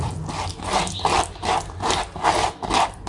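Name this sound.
strainer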